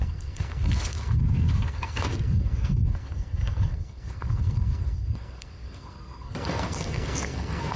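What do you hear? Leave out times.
Wind buffeting the microphone in low rumbling gusts.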